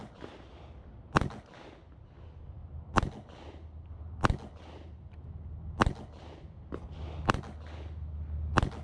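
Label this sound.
pistol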